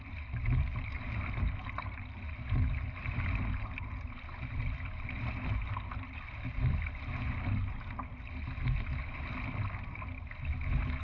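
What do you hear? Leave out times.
Racing single scull being rowed at a steady rate.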